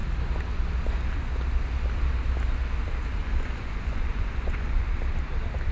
Zhongzheng East Rd., Tamsui District - walking in the street
walking along the trail next to the MRT track, Binaural recordings, Sony PCM D50 + Soundman OKM II